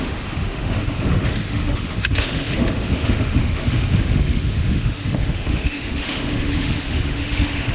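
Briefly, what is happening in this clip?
A mountain bike rolling down a dirt trail: a steady rumble of knobby tyres on the dirt and the rattle of the bike, with wind rushing over the microphone.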